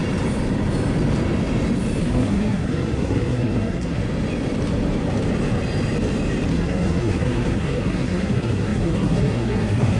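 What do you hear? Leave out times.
Double-stack intermodal freight cars rolling past with a steady heavy rumble of wheels on rail.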